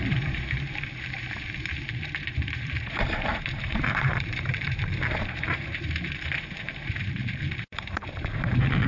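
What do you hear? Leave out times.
Scuba diver breathing through a regulator, recorded underwater: a steady hiss with irregular gurgling rushes of exhaled bubbles.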